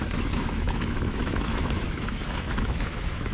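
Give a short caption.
2020 Rocky Mountain Instinct BC mountain bike descending a wet dirt trail: steady rush of wind on the microphone and tyre noise, with frequent small clicks and knocks from the bike rattling over the ground.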